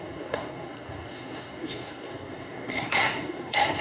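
A plate clattering twice, sharp and about half a second apart near the end, as it is put down after boiled potato pieces are tipped off it, with a faint tick earlier.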